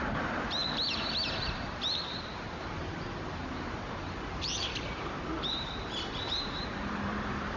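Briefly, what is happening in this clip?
Birds chirping in short, high calls scattered throughout, over a steady background noise.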